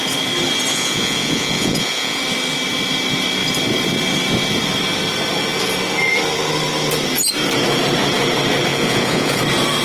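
Large engine lathe running, spinning a heavy steel trolley tube in its chuck: a steady mechanical hum with a high whine from the drive.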